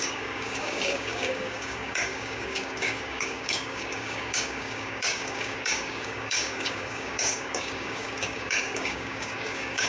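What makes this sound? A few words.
spoon and pot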